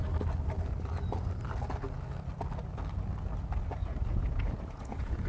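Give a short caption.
Ridden horse's hooves clopping on dirt as it walks, a scatter of uneven knocks, over a steady low rumble.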